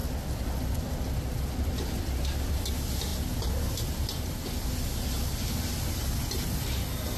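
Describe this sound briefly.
Pad thai stir-frying in a steel wok: a steady frying sizzle with repeated sharp clinks and scrapes of the metal ladle and spatula against the wok, over a steady low rumble.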